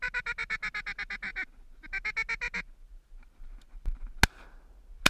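A rapid, evenly paced run of duck-call notes, about ten a second, then a second shorter run. From about three and a half seconds in comes a string of loud shotgun shots at ducks flying over: four reports, the last two close together.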